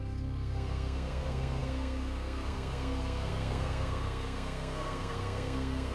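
Mitsubishi Outlander Sport's engine revving unevenly as the small SUV forces its way through deep snow.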